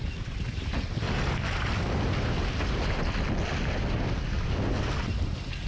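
Wind buffeting the microphone and water rushing past a foiling A-Class catamaran sailing at about 23 knots. From about half a second in until near the end the rush turns harsher and hissier.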